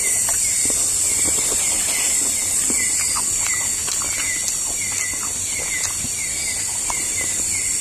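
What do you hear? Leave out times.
Night insect chorus: a steady high buzzing hiss.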